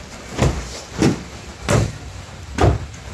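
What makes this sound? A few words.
knock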